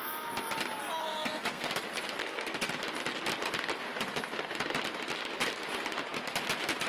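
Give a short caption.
Aerial fireworks display: shells bursting with rapid bangs and crackling, in waves that each swell and fade.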